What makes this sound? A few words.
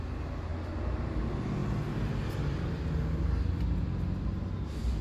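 vehicle engine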